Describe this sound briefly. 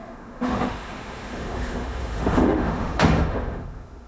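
Passenger doors of a Tobu 30000 series electric train closing.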